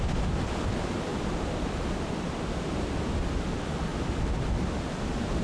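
Strong wind rushing steadily through the trees and over the microphone: an even hiss with low buffeting rumble that eases off about a second in.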